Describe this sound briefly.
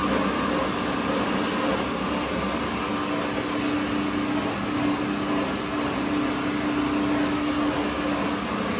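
Cast stretch-film production line running: a steady mechanical drone of motors and rollers with a constant hum.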